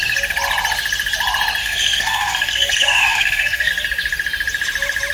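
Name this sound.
birds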